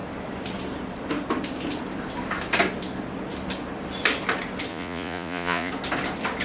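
Classroom room tone: a steady hum under scattered small clicks and knocks from pupils handling markers and mini whiteboards while they write their answers.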